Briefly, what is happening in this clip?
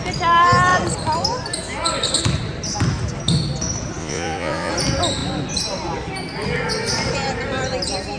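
Basketball game in a large gym: a ball bouncing on the hardwood court and spectators' voices echoing in the hall.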